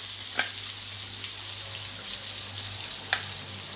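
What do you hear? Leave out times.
Flour-coated chicken wings deep-frying in a wok of hot oil, a steady sizzle, with several sharp clicks of metal tongs against the stainless steel bowl of dredged wings.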